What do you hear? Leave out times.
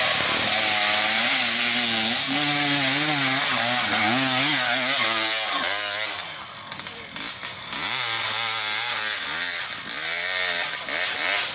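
Single-cylinder trail bike engines revving.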